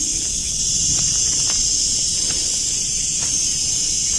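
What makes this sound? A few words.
insects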